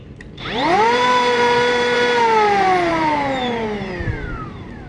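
Cordless 21 V brushless electric hand planer run briefly without cutting: its whine rises to full speed about a second in, holds for over a second, then falls steadily as it is switched off and the cutter drum coasts down.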